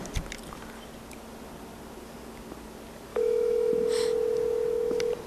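Ringback tone of an outgoing smartphone call on speaker: one steady two-second ring starting about three seconds in, the call ringing and not yet answered. A few light clicks near the start.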